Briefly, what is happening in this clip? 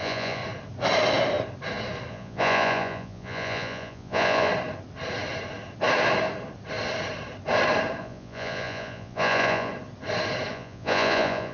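A person breathing hard and fast in a steady rhythm.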